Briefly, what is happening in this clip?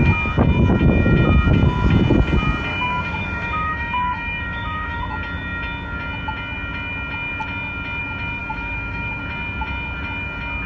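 Railroad crossing warning bells ringing steadily at an active crossing.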